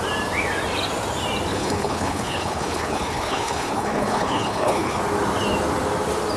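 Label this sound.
birdsong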